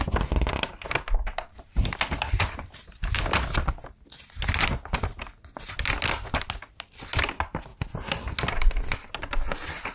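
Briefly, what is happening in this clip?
Crinkly magazine pages being turned quickly, one after another. Each turn is a crackly rustle of paper, often with a soft thump as the page lands.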